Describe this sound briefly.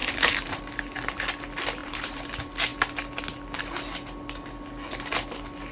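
Foil trading-card pack wrappers crinkling and tearing as packs are ripped open and the cards handled, in irregular rustles and snaps over a faint steady hum.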